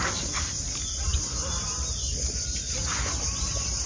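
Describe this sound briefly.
Steady high-pitched insect chirring over a low outdoor rumble, with a few faint soft noises of someone moving through mud and shallow water.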